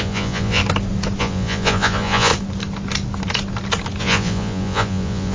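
Irregular small plastic clicks and clatter from a Transformers Cybertron planet toy being handled as its pop-out missile cannons are pushed back into the sphere, with one sharper click about two and a half seconds in.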